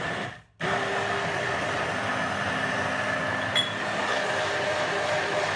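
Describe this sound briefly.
Hand-held stick blender running in a plastic beaker, puréeing pesto, with a steady motor whine.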